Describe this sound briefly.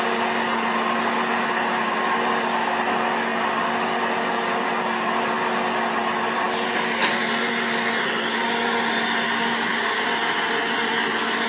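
Self-propelled tobacco harvester running steadily as it cuts and lifts whole tobacco plants.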